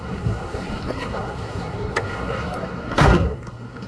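A car door slams shut once, about three seconds in, the loudest sound here. Before it there is only a low steady background in the car.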